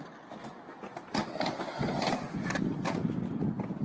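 Skateboard on a wooden ramp: a sharp clack of the board striking the deck about one and a half seconds in, then the rumble of its wheels rolling on the ramp surface, with several more knocks.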